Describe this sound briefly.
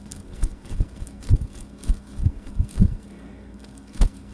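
A cat playing with a feather toy: rustling and scrabbling of paws and feathers.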